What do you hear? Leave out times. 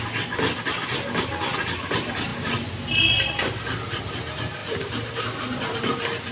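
Fresh ginger rubbed by hand on a stainless-steel box grater: faint, quick rasping strokes in a steady rhythm.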